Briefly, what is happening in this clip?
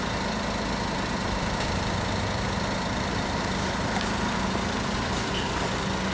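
A motor vehicle engine idling steadily.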